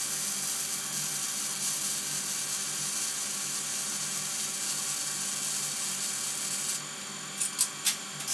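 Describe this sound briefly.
MIG (gas metal arc) welding arc on 4-inch heavy-wall pipe, .030 ER70S-6 wire in C25 gas at about 17 volts, running steadily in short-circuit transfer for the cap pass.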